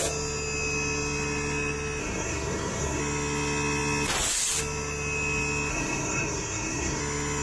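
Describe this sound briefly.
Steady hum of an inverter air conditioner's compressor running on the bench, driven by the outdoor inverter board, holding several fixed tones.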